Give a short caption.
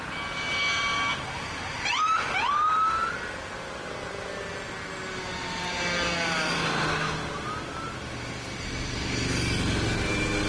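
Police car siren giving short chirps and sweeping wails as an escort patrol car passes, with the engines of passing vehicles rumbling by.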